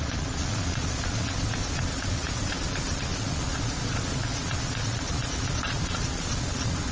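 Quick, light scratching strokes of a fiberglass scratch brush scrubbing tarnish off a metal contact to clean it for soldering, about three to four strokes a second, over a steady low electrical hum.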